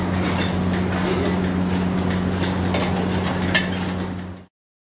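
Restaurant kitchen background noise: a steady low hum and rush with scattered light clicks and clinks, and one sharper clink near four seconds in. The sound fades out and stops about four and a half seconds in.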